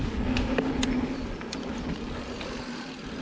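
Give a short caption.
Mountain bike riding down a dirt flow trail, heard from a GoPro on the bike or rider: tyre rumble and rattling over the ground, with wind noise on the camera's microphone.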